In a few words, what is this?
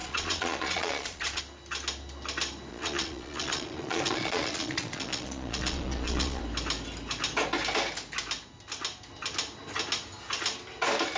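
cigarette machine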